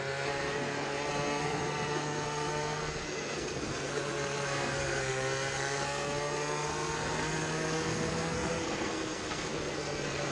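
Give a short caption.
A kid kart's small single-cylinder racing engine at full race pace, heard from on board.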